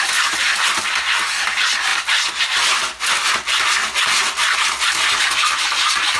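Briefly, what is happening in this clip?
A cat digging in a litter tray of rod-shaped pellet litter, its paws raking the pellets against the tray in a continuous run of rough scratching strokes.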